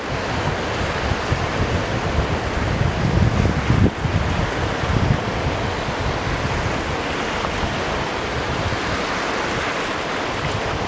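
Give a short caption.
Small lake waves washing onto a sandy shore, a steady rushing.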